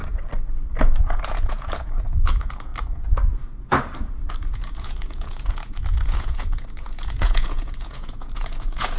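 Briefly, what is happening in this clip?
Wrapping of a Panini Obsidian football card box and its pack being torn open by hand, with crinkling plastic and foil in quick, uneven bursts of tearing and crackling.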